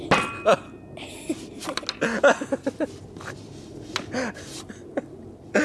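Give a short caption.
A boy coughing and laughing in short, irregular bursts, with a man laughing along. The fits come from a face full of the fine white powder that fills an exploding gag golf ball.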